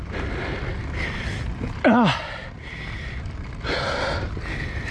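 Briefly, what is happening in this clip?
A mountain biker breathing hard in quick, rhythmic gasps while pedalling uphill, over a steady low rumble of riding noise.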